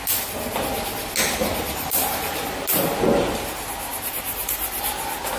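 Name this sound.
click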